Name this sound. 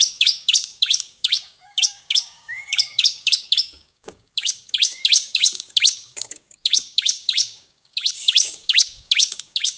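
prinia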